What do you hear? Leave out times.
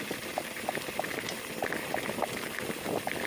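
Bicycle tyres rolling over a gravel road: a steady crackling crunch with many small clicks and rattles.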